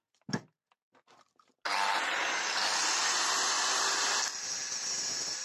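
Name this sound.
angle grinder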